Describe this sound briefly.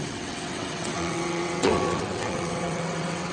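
Hydraulic briquetting press running.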